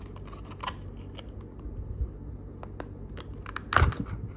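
Clear plastic blister tray being handled and flexed in the hands: scattered small clicks and crinkles, with a louder crackle about four seconds in.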